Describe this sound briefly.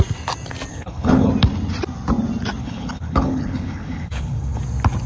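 Basketball bouncing on a concrete court.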